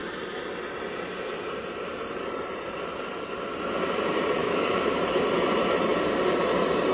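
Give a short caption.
Pressurised kerosene-type stove burner running on waste cooking oil, its vaporised-fuel flame giving a steady rushing hiss.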